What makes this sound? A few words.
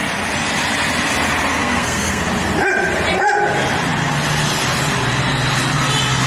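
dog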